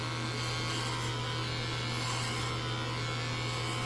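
Electric beard trimmer running with a steady buzz as it is worked through a full beard.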